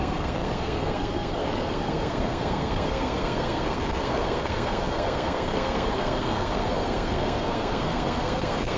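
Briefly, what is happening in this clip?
Electric motor and propeller of a foam S800 flying wing whining steadily in flight, heard from the onboard camera under heavy wind rush.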